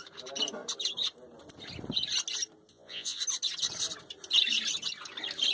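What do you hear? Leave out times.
A flock of budgerigars chattering, a dense run of quick chirps, warbles and squawks.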